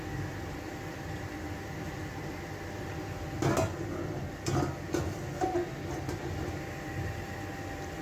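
A steel cooking pot knocked down onto a gas stove, then a few light metal clinks from the pot and a mesh tea strainer, over a steady background hum.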